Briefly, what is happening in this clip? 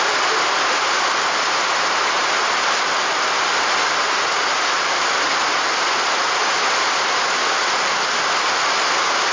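Steady, loud hissing noise that holds unchanged throughout, with no distinct events in it.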